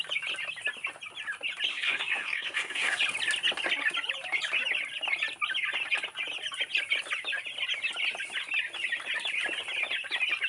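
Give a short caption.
A flock of young Barred Plymouth Rock chickens peeping and clucking continuously, many birds calling at once while they feed.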